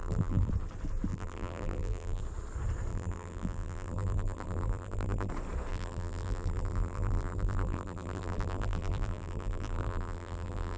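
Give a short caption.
Wind buffeting the microphone and the rumble and knocks of a Onewheel rolling fast over a bumpy dirt trail, with a thin steady high whine throughout.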